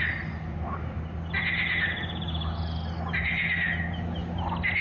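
Frogs calling: four short rattling calls, each a quick run of pulses lasting under a second, repeated about every two seconds.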